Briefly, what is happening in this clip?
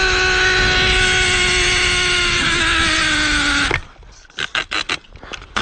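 Zip-line trolley pulleys running along a twisted steel cable: a steady whine with several tones over a rush of wind.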